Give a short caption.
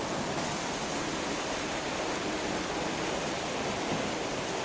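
Vintage pre-1964 Lionel three-rail toy train running around the track, a steady rushing rumble of wheels and motor that swells a few times as the train comes near.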